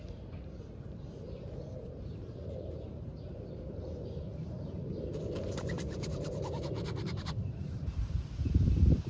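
Steady outdoor background rumble, with a stretch of rapid crackly rustling about five and a half to seven and a half seconds in as a kitten scrabbles at a nylon backpack. A low muffled bump on the microphone near the end is the loudest sound.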